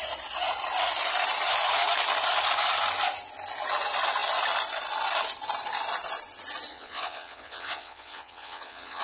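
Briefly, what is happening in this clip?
Homemade remote-control car driving: its small battery-powered motors and wheels make a scraping, rattling noise over the ground that stops and starts several times.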